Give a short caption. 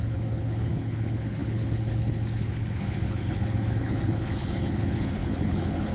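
Canadian Pacific diesel freight locomotives passing close by, their engines running with a steady deep drone.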